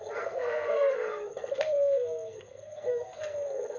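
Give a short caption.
Caged puter doves (Barbary/ringneck doves) cooing, phrase after phrase with hardly a pause, their calls overlapping, mixed with a few short higher chirps from other birds.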